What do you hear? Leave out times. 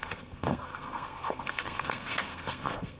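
A picture book's cover being opened by hand and the page pressed flat: a run of paper rustles and crackles with a few sharp clicks.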